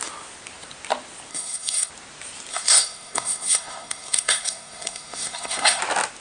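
Small laminated number cards being pressed onto and pulled off the velcro dots of a binder page: a few sharp clicks and short rasps, the loudest about three seconds in, then a page of the binder being turned near the end.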